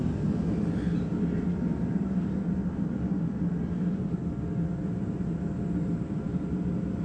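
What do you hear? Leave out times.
Steady low rumbling hum of a running shop unit heater, its fan blowing continuously.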